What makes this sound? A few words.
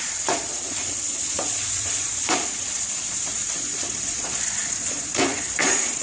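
frying food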